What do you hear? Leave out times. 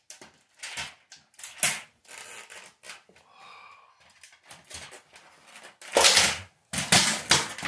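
Plastic toy model engine cracking and crunching under a wedge sandal, its broken pieces clattering on the tile floor.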